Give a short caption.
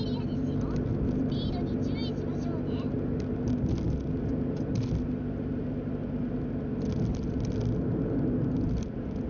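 Steady engine hum and road noise of a moving car, heard from inside the cabin.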